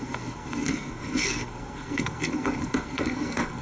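Small die-cast Siku toy train pushed by hand along plastic toy rails: light, scattered clicks and a short rolling rattle of its wheels on the track, about one and a half seconds in.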